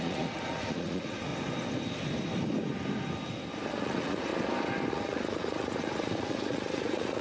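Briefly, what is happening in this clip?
Eurocopter MH-65 Dolphin twin-turbine helicopter in flight: a fast rotor chop with a steady whine from the turbines and the shrouded fenestron tail rotor.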